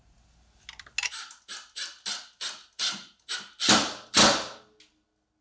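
Cordless impact driver driving screws into the dust-collector cyclone's housing in a quick series of short bursts, about three a second, growing louder, with the last two bursts the loudest.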